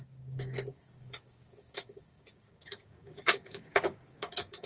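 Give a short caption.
Small metal parts of a two-wheel tractor clutch being handled and fitted by hand on a steel workbench: irregular light metallic clicks and clinks.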